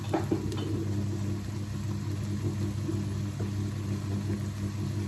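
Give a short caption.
Steady low hum from a running machine, over faint sizzling of grated onion frying in a wok on medium flame.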